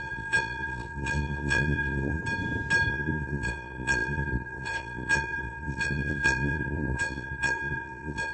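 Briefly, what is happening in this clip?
Railway level-crossing warning bell ringing with a fast, even stroke over a steady ringing tone.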